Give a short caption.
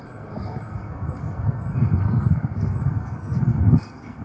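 Indistinct voices and low rumbling noise.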